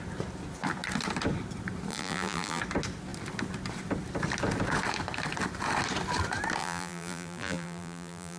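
A plastic cat-treat bag crinkling as a cat pushes its head into it to eat, in two bursts of crackles with a last short one near the end.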